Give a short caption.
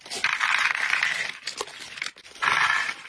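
A crinkly plastic bag is handled and cut open with scissors.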